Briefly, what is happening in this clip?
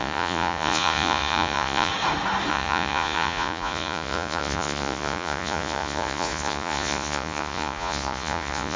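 Model railway train running on a layout over a steady background of hall noise.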